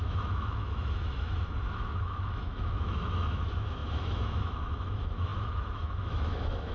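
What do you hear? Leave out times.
Wind buffeting an action camera's microphone as a paraglider soars.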